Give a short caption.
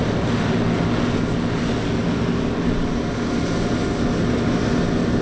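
Massey Ferguson 760 combine's six-cylinder Perkins diesel and threshing machinery running steadily while harvesting wheat.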